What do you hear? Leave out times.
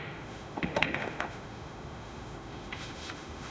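Sharp clicks of pool balls being struck and knocking together.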